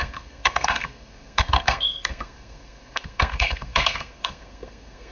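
Computer keyboard being typed on, faint clicking keystrokes in three short runs with pauses between, as a name is entered into a text box; the typing stops about a second before the end.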